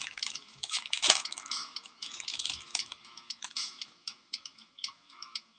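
Light crinkling and clicking of a foil trading-card booster pack wrapper and the cards being handled, with one sharper click about a second in.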